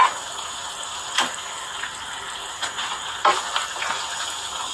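Wooden spatula knocking against a wok while stirring salmon fish head pieces in a frying masala. There are a few sharp knocks, two of them loud (one just after the start, one past halfway), over a faint steady sizzle.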